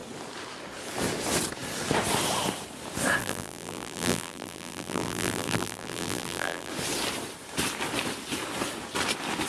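Fabric rustling and crinkling as a sleeping bag and bedding are handled and shifted under a tarp, with many short irregular crackles and scuffs.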